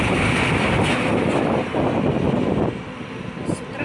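Heavy Shacman dump truck passing close by, its diesel engine and tyres loud, then fading as it pulls away about three seconds in.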